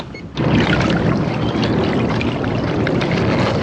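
Water washing and splashing against a fishing kayak's hull, a steady rushing noise that starts suddenly about half a second in.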